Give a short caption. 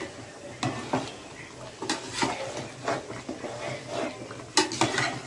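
A metal ladle stirring a watery chicken curry in a metal cooking pot, scraping through the gravy and knocking against the pot's sides in irregular clanks.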